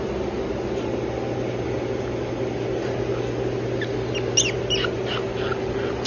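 A steady low hum, with a few short high-pitched squeaks starting about four seconds in.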